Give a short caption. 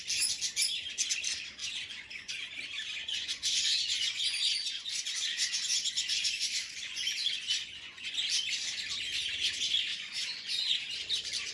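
A flock of budgerigars chattering, many birds chirping over one another without a break.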